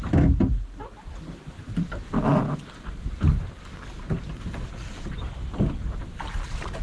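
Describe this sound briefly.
Choppy water sloshing and slapping against a small sailboat's hull, with wind buffeting the microphone. Several irregular low thumps come through.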